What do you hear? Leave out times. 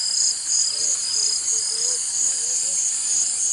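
A chorus of crickets chirping in steady, evenly repeating pulses, several insects overlapping at different pitches.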